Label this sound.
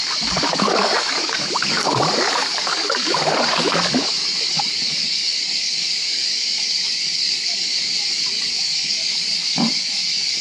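kayak paddle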